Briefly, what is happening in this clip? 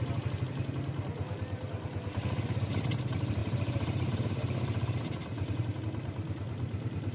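Honda CG125's single-cylinder four-stroke engine running.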